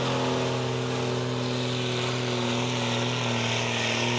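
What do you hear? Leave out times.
A 5.9 Cummins diesel in a 1976 Chevrolet pickup runs loud and steady while the truck takes up the load of a pulling sled.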